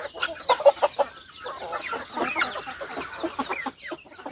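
A flock of free-range native chickens clucking, many short calls overlapping one another.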